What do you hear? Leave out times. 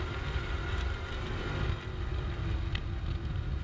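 Skater performance boat's engines running hard at high speed, a loud steady drone heard from the open cockpit.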